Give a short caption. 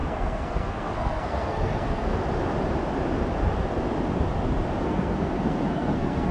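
Ocean surf washing steadily onto a sandy beach, with wind rumbling on the microphone.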